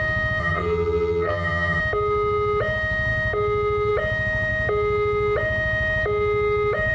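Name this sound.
crossing alarm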